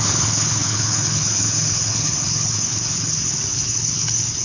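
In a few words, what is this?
insects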